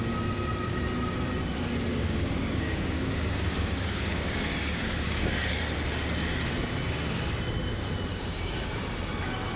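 Steady car cabin noise from a car driving slowly: a low engine and road rumble with tyre hiss on wet tarmac. There is a brief louder bump near the end.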